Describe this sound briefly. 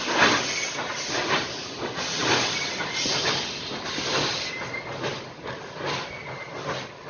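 Steam locomotive blowing off steam with a loud hiss that builds to a peak.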